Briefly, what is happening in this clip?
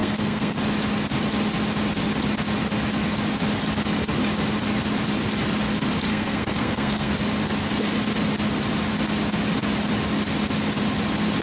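Hoary bat chewing a mealworm: a fast, irregular run of small crunching clicks.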